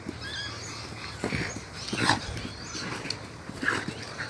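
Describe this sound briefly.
A dog making playful vocal sounds as it shakes and tosses a rag toy.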